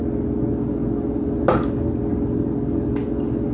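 A spoon stirring cornstarch and cold water in a small bowl into a slurry, with one sharp clink against the bowl about one and a half seconds in and a couple of fainter ticks later, over a steady low hum.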